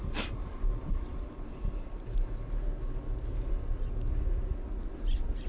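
Wind buffeting the microphone on a moving ride, a steady low rumble throughout. A brief hiss about half a second in, and a few quick high chirps near the end.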